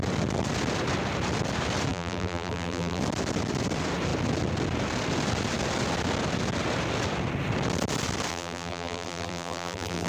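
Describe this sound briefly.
Loud wind buffeting the microphone while riding along a highway at speed, over a steady rumble of the vehicle and road.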